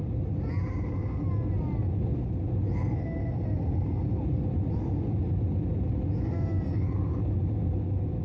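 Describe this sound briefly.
Jet airliner cabin noise heard from a window seat over the wing: a steady, loud rumble of the engines and airflow with a steady hum running through it.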